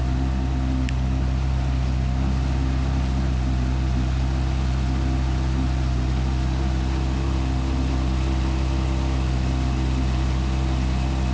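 Motorboat engine running steadily at low speed, a constant low hum, with one brief sharp click about half a second in.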